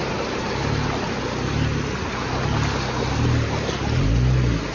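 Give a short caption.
Jeep Wrangler JL fording a creek in four-high: water rushing and splashing around the tyres over the engine.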